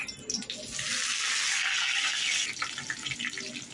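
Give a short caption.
Curry leaves sizzling in hot oil with mustard seeds in a kadhai.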